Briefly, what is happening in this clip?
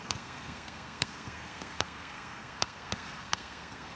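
A basketball being dribbled on an outdoor hard court: about eight sharp bounces at an uneven, unhurried pace, over a steady background hiss.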